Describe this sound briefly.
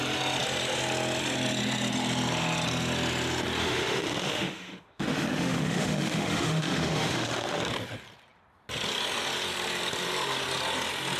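Corded reciprocating saw cutting through wooden siding boards.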